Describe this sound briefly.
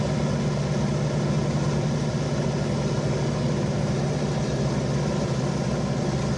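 Avro Shackleton MR3's Rolls-Royce Griffon V12 piston engines running steadily on the ground during an engine ground run, a loud, even drone with steady engine tones and no change in power.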